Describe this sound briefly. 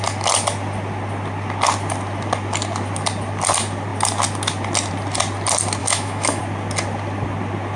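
ShengShou spring-tensioned skewb puzzle twisted by hand: irregular plastic clicks and clacks as its corners turn, in quick runs with short pauses.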